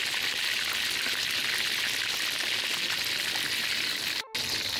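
Whole pomfret deep-frying in a wok of hot oil: a steady, dense sizzle with fine crackling, cutting out for an instant about four seconds in.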